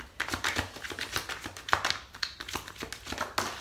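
A deck of oracle cards being shuffled by hand: a quick, irregular run of card flicks and taps.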